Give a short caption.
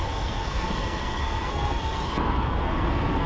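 Wind rushing over the microphone of a handlebar-mounted camera, with tyre and road noise from a road bike rolling along at speed. A thin steady whine runs underneath.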